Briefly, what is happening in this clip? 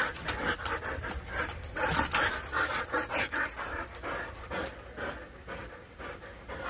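Husky panting rapidly and unevenly close to the microphone.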